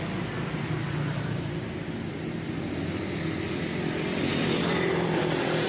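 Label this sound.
engine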